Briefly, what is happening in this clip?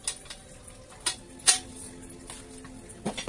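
Painted square steel tubes and frame pieces of an IKEA LERBERG shelf clanking and knocking against each other as they are lifted and handled. There are a dozen or so irregular sharp knocks.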